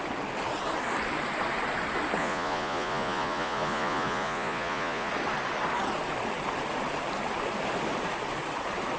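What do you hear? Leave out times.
Fast stream water rushing steadily over rocks in a natural waterfall cascade.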